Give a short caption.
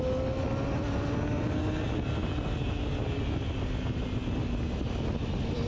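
Yamaha R6's inline-four engine under way, heard from the rider's seat. Its pitch rises in long glides and drops back several times as the bike accelerates and eases off, over a steady rush of wind noise.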